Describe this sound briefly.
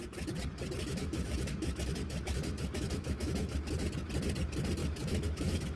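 Spartan Executive's Pratt & Whitney R-985 nine-cylinder radial engine starting.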